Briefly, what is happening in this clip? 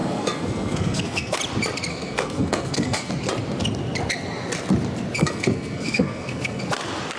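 Badminton rally.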